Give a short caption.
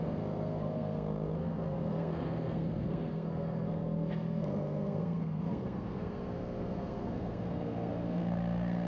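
Small-displacement pit bike engine running at steady revs while being ridden, with wind rush.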